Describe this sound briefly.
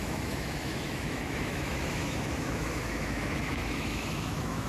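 Road traffic passing.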